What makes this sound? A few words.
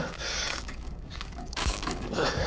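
handling noise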